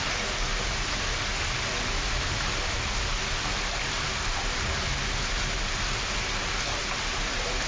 Recorded from an attic room in a terraced house using LOM microphones
England, United Kingdom